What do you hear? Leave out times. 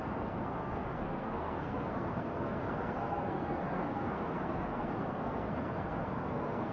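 Twin jet engines of a Boeing 737 at takeoff power through the takeoff roll, lift-off and climb-out: a steady, unbroken rushing noise.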